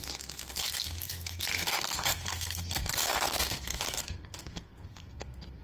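A Topps Chrome baseball card pack's wrapper being torn open and crinkled by hand: a run of crackling for about three and a half seconds, then faint clicks as the cards are handled.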